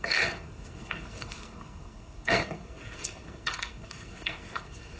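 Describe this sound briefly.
Peeled garlic cloves dropped by hand into a plastic blender beaker: a handful of separate knocks and clatters.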